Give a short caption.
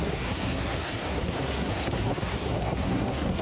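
A steady, loud rush of river water pouring over a low cascade, with wind buffeting the microphone.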